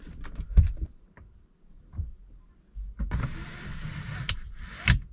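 Camper van window frame handled and its built-in blind pulled along its track: a few knocks, the loudest about half a second in, then a sliding rasp of about two seconds that ends in two sharp clicks.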